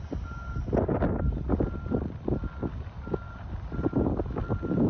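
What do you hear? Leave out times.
Tractor-trailer's backup alarm beeping at an even, steady pace while the rig reverses, over a low, uneven rumble.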